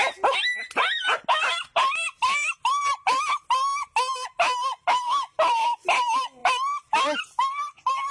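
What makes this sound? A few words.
dog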